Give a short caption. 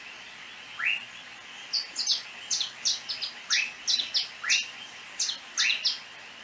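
Small yellow birds chirping.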